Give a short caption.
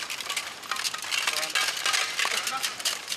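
Padded LARP swords striking shields and plate armour in close fighting: a rapid, irregular run of knocks and clacks, with voices in the background.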